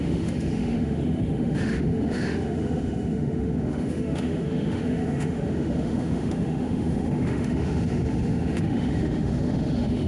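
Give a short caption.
Combine harvester engine running steadily as it cuts rice, a constant drone with a steady hum in it. A bird calls over it in short harsh calls.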